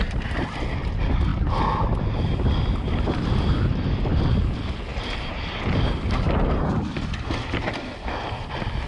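Mountain bike descending a dirt singletrack at speed: wind buffets the microphone over the tyres on dirt, with frequent clicks and rattles from the bike over bumps.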